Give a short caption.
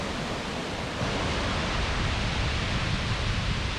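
The Ézaro waterfall on the Xallas river, a 40 m drop over granite into a pool, rushing steadily.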